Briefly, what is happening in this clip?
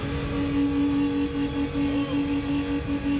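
Off-road 4x4's engine revving hard under load.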